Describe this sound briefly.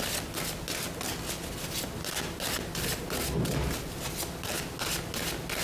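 A deck of tarot cards being shuffled by hand.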